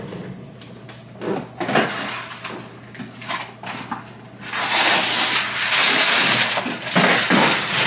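Parchment paper being handled: a few light knocks and rustles, then loud crinkling and rustling of the paper for about two seconds, then a couple of sharper crinkles.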